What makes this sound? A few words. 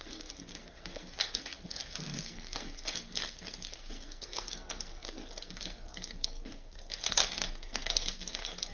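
foil wrapper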